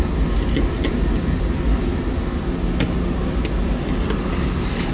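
Steady low rumble of a road vehicle, with a few sharp ticks about one second and three seconds in.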